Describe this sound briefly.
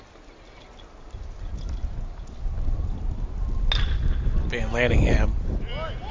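Wind rumbling on the microphone.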